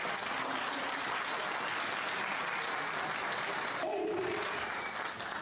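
Audience applauding steadily after a stage performance; the clapping thins about four seconds in.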